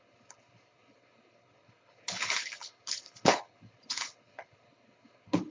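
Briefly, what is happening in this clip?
A stack of trading cards handled by hand.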